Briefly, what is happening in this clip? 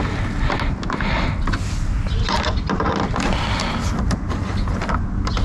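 Light metal clicks and small rattles of Torx bolts and a hand tool being fitted into a motorcycle's windshield fairing. The clicks come irregularly.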